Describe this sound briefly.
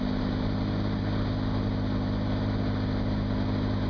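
Cirrus SR22's 310 hp six-cylinder engine and propeller droning steadily in cruise, heard from inside the cockpit.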